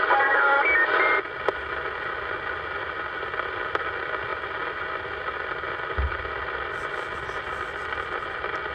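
AM CB radio receiver on 26.035 MHz: a louder, garbled incoming signal with brief whistling tones cuts off about a second in, leaving the steady static hiss of the open channel.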